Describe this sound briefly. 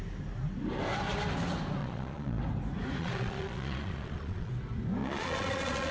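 Sports car engines idling in slow traffic.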